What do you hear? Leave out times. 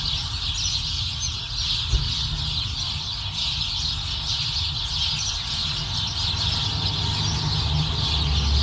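Continuous dense chatter of many small birds chirping, with a steady low rumble underneath.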